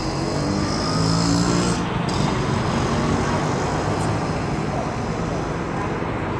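Road traffic noise: a steady rumble of passing vehicles' engines and tyres.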